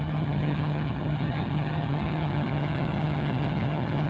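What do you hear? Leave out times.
Balkar B-546 combine harvester running as it cuts wheat: a steady engine hum with the clatter of the threshing gear, growing louder as the machine comes close and passes.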